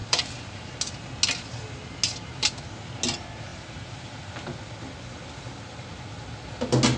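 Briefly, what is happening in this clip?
Pechay (bok choy) leaves and sautéed onion sizzling in a pan, a steady frying hiss.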